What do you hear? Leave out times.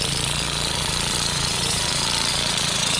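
Honda EG6500CL petrol generator's engine running steadily at a constant speed.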